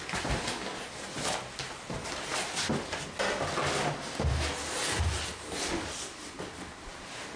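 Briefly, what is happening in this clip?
Irregular knocks, clicks and rustling from someone walking through the rooms of a house with a handheld camera, with camera handling noise.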